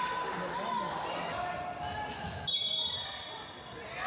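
Voices and chatter echoing around a school gym during a volleyball match, with a short, shrill referee's whistle just under three seconds in.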